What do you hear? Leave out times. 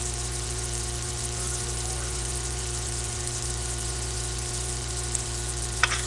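Steady low electrical hum with a constant hiss, picked up by a webcam microphone.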